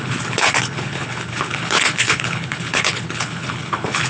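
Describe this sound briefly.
Plastic packaging crinkling and crackling as it is squeezed and tugged at, with several sharp snaps, while a stubborn wrapping is forced open.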